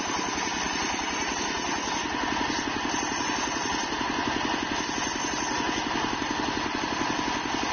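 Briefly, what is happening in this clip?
A belt-driven circular saw on a mobile saw table ripping a teak log lengthwise, its large blade powered by a stationary diesel engine running steadily under load. The cutting noise changes a little as the log is pushed through.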